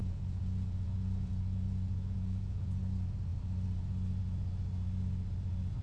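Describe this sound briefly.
Renault Clio 1.8's four-cylinder engine idling steadily, heard from inside the cabin.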